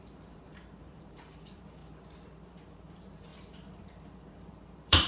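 A spoon stirring thick chili in a multicooker's inner pot, faint and wet. Near the end it is rapped about four times in quick succession on the pot's rim, the loudest sounds.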